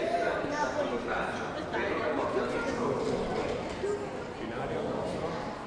Soundscapes > Urban
People Chatting while waiting for the Train from Venice to Verona
People chatting at the Padova train station while waiting for the train
chatting, city, field-recording, people, platform, rail, railway, railway-station, station, street, train, train-station, urban, voices